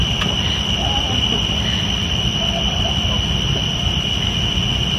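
Night insects trilling steadily at one high pitch, over a constant low rumble, with faint voices murmuring in the background.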